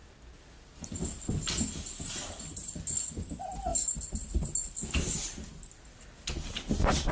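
Boxer dog whimpering and huffing in excitement at feeding time, with scattered scuffling. There is one short high whine about three and a half seconds in, and louder bursts near the end.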